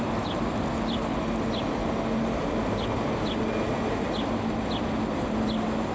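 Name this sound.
traffic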